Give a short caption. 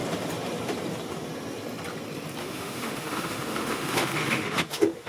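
Tri-ang model train running: a model diesel locomotive's electric motor whirs and the wagon wheels rattle steadily on the track.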